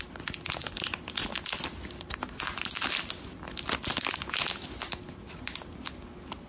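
Vacuum-sealed pouch of a black ink cartridge being opened and crinkled by hand: a run of irregular crackles and rustles that thins to a few sparse ticks over the last couple of seconds.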